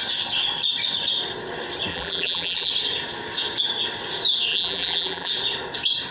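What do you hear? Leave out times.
A mixed aviary of small cage birds chirping nonstop, with many short, shrill calls overlapping.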